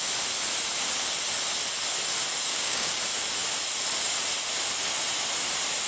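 Tenya Cut 50 plasma cutter cutting metal plate: a loud, steady hiss of the plasma arc and compressed air, with no break.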